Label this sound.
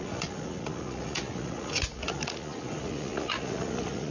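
saw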